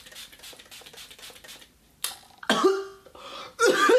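A pump spray bottle misting a face with a quick series of soft sprays for about two seconds. A person then coughs a few times in the second half, much louder than the spray.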